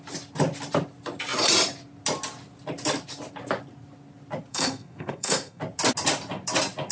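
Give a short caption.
Irregular knocks and clunks as a VW air-cooled engine is pushed and levered onto the transaxle, the flywheel seating in a freshly ground bell housing.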